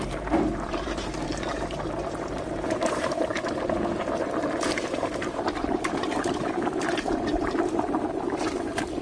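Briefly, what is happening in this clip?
Metal cooking pots and a ladle clinking and scraping.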